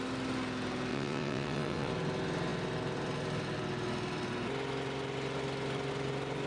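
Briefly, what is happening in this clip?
Tractor diesel engines running under load while pulling a plough through mud.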